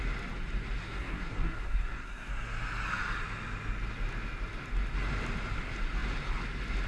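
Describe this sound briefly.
Wind buffeting the microphone of a camera moving along a road, over a steady rumble of road noise, with a couple of brief louder gusts early on.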